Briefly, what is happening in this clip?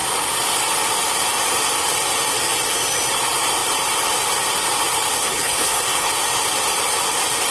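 Upholstery extractor's vacuum motor running steadily, a loud even hiss of suction with no break, as fabric seats are extracted.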